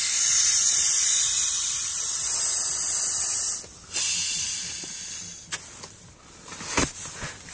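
Rushing hiss of air as an inflatable camping pillow is blown up by mouth through its valve: one long blow of about four seconds, then a shorter, fading one. A few sharp taps and clicks follow near the end, the loudest just before it ends.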